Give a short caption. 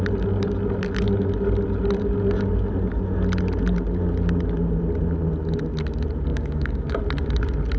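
Rumble and wind noise picked up by a bicycle-mounted camera riding along a wet road: a dense, steady low roar with a faint hum, and scattered sharp ticks throughout.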